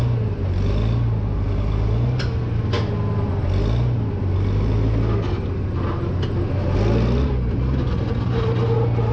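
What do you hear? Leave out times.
International Farmall 656 tractor's engine running under way.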